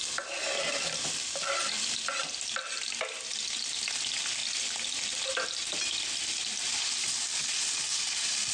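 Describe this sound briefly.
Chopped onion, tomato and garlic sizzling as they fry in hot oil and ghee in a nonstick frying pan.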